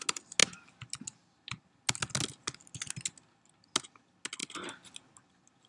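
Typing on a computer keyboard: quick runs of key clicks in irregular bursts with short pauses between them.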